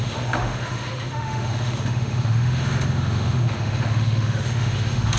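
Pickup truck engine running at low speed while towing a shipping container on pneumatic dolly casters over packed dirt, a steady low hum. A couple of sharp knocks come about half a second in and near the end.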